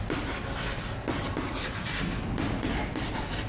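Chalk writing on a chalkboard: faint scratching with a series of light taps as a word is written out by hand.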